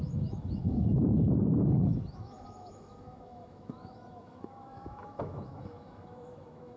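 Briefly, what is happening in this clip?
Open-air ambience at a cricket ground: birds chirping repeatedly.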